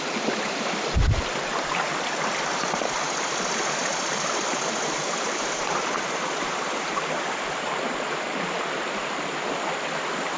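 Steady rush of a small creek's flowing water, with a brief low thump about a second in and a couple of faint clicks soon after.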